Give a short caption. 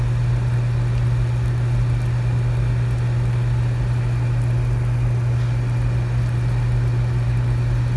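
Water boiling in a pan, with a steady low hum dominating throughout.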